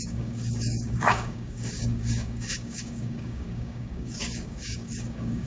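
Hands crushing and raking through soft, sand-like baking soda: short, irregular bursts of soft crunching and gritty rustling, with one sharper crunch just under one and a half seconds in.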